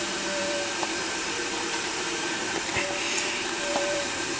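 Steady whirring of a running machine, like a fan or motor, with a faint tone that wavers slowly up and down, and a couple of faint clicks.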